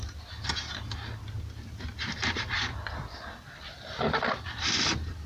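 Handling noises of a wiring harness being pulled through a car dashboard: wire and plastic trim rustling and scraping over a steady low hum. A short breathy voice sound about three and a half seconds in is the loudest moment.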